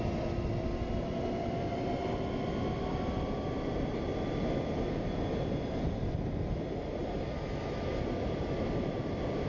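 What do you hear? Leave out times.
Motorcycle riding heard from a helmet-mounted camera: heavy wind rush over the microphone, with the Yamaha FZR600R's inline-four engine underneath, its pitch rising and falling with throttle and gear changes.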